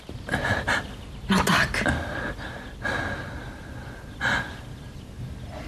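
A person breathing hard: four or five loud, noisy breaths or gasps about a second apart, the strongest about one and a half seconds in.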